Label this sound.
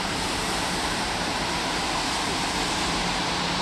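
road traffic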